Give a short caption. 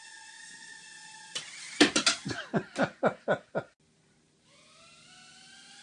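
Tiny quadcopter's motors whining steadily.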